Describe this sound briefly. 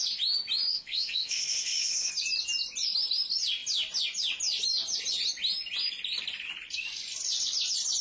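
Domestic canary singing long phrases of rapid rolling trills.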